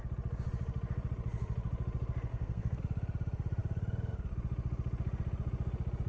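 Motorcycle engine running steadily and close by, with a rapid, even exhaust beat.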